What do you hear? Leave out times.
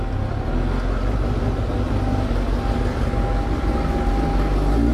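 A 1000 cc litre-class superbike's engine running at low revs as the bike rolls slowly. The note is a steady low drone that shifts slightly now and then, with a thin constant whine above it.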